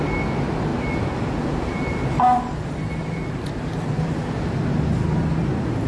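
Ticket-hall ambience at an elevated train station: a steady low rumble and hum of background noise, with faint short high beeps now and then. About two seconds in comes one brief, louder beep-like tone.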